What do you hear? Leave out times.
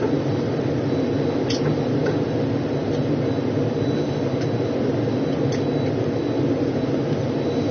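Light clinks of wooden chopsticks against a ceramic plate and bowl, a few scattered taps, over a steady low background hum.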